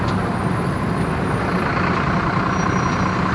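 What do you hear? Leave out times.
GWR Small Prairie 2-6-2 tank locomotive approaching slowly with its coaches.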